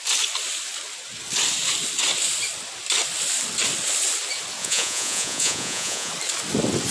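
Hoe strokes chopping and scraping through weeds and hard, dry soil, about eight sharp rustling strikes at an uneven pace of roughly one a second. A brief low rumble comes near the end.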